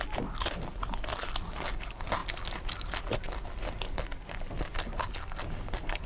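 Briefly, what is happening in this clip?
A person biting into and chewing crunchy pastry close to the microphone: many sharp crunches and crackles in quick succession, all the way through.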